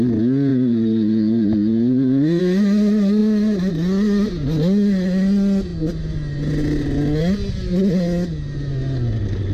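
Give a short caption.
Husqvarna motocross bike's engine revving under hard riding.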